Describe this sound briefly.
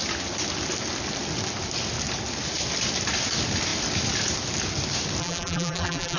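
Steady pattering and crackling from ice-coated trees shedding drips and bits of ice.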